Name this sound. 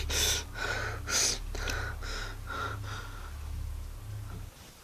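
breathing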